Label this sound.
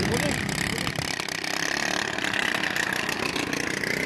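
lawn tractor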